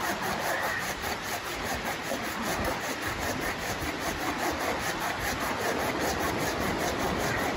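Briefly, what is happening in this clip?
Hand saw cutting through a wooden log, rasping in steady back-and-forth strokes.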